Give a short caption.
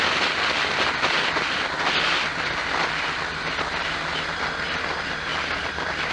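Onboard noise of a vehicle driving at speed: a steady rush of wind and road noise with a low engine drone underneath.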